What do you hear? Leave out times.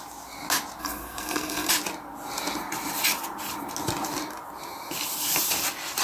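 Plastic Blu-ray case being closed and handled.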